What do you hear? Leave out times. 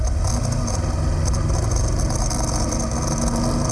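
Kawasaki Versys-X 300's parallel-twin engine running steadily as the motorcycle rides along a dirt trail, mixed with wind and road noise.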